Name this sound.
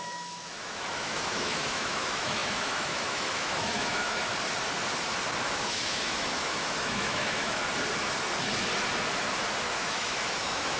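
noise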